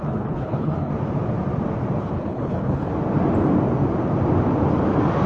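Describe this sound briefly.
MTR M-Train electric multiple unit arriving at a station platform.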